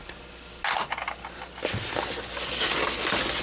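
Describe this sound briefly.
Paperboard phone box being opened by hand.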